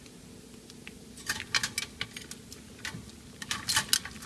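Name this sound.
parrot bathing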